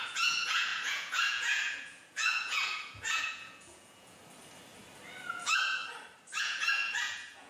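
A puppy barking in rapid, high-pitched yips: one run of barks from about half a second to three and a half seconds in, and a second run from about five and a half to seven and a half seconds in.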